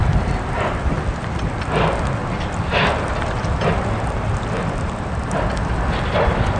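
Rio Grande K-36 2-8-2 narrow-gauge steam locomotive working slowly, its exhaust chuffing about once a second over a steady hiss.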